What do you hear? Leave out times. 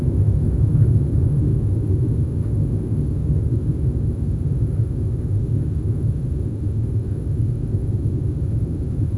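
Steady low rumble of an Embraer airliner's engines and airflow, heard inside the passenger cabin during the climb after takeoff.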